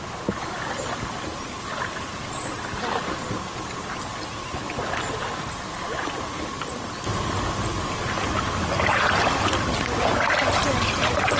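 Kayak paddle strokes: a double-bladed paddle dipping and splashing in calm water in a run of irregular splashes with sharp drips and clicks, starting about two-thirds of the way in. Before that there is only a faint steady hiss.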